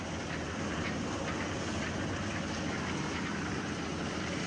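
Portable drum concrete mixer running steadily, its drum turning a batch of concrete, with a light clatter over the steady hum.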